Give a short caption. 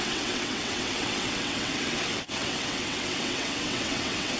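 Steady, loud rushing noise of the malt-bagging machinery running: the cyclone that separates the dried rootlets, and the screw conveyor that feeds the sacks.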